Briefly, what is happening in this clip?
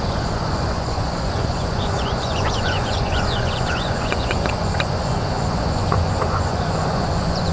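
Steady outdoor field ambience: insects droning at a high, even pitch over a low steady hum.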